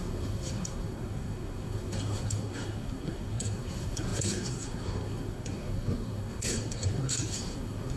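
Light, irregular clicks and taps as elastic cord and its fittings knock against a microphone shock mount's frame while the mount is being strung by hand; the sharpest click comes about three-quarters of the way through.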